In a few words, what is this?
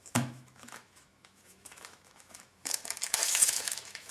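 booster pack wrapper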